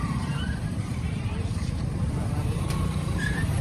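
Motorcycle engine running at low speed in slow, congested traffic: a steady low rumble.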